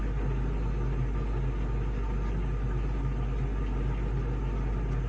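A steady low hum with no other distinct sounds.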